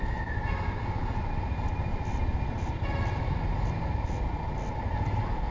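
Yamaha SZ-R motorcycle's single-cylinder engine running steadily at low speed, a continuous low rumble.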